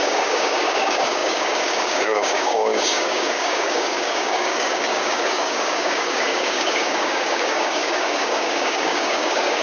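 Steady rush of running water from aquarium tanks' filtration, with a brief voice about two seconds in.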